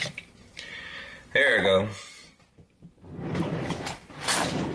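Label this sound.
pouring liquid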